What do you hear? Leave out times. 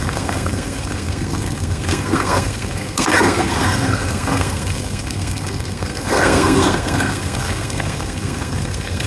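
Metal spoon stirring penne through a thick creamy sauce in a nonstick pot: quiet wet stirring with a few louder squelching scrapes.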